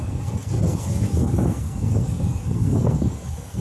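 Wind buffeting the microphone: a loud, uneven low rumble, with a few faint short knocks from hands prying at a shell in a rock pool.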